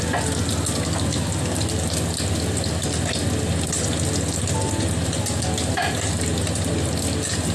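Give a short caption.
Hot cooking oil sizzling and crackling in a wok over a gas burner.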